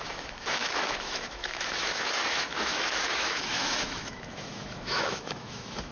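Nylon camping gear rustling and crinkling as it is handled and packed into a bag, in several short swishes, with footsteps on a wooden deck.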